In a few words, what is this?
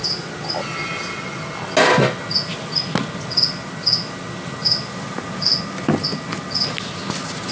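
cricket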